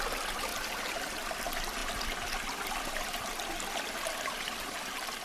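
Steady rushing noise like running water, starting abruptly.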